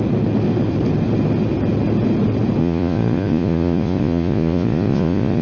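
Steady cabin noise of a Boeing 787-8 under way: the hum of its GE GEnx jet engines and rushing airflow heard through the fuselage beside the wing, even and unchanging, with its weight low down.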